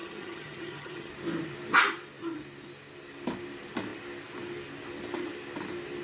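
A dog barks once, short and sharp, about two seconds in, with a softer yelp just after, over a steady low hum. A few light clicks of food being handled on a plate follow.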